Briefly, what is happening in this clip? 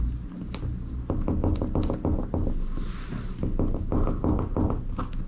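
Fingertips rubbing, pressing and tapping on a silicone screen-protector film as it is smoothed onto a Garmin Forerunner 955's watch face.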